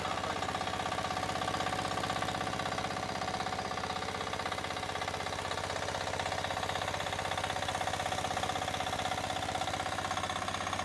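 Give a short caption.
Kirloskar power tiller's single-cylinder diesel engine rope-started.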